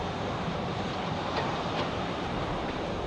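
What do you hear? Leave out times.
Boeing 737-800 freighter's CFM56-7B turbofans running at taxi idle, a steady rushing hum. A few brief clicks sound over it.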